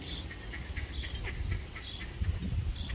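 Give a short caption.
Outdoor ambience.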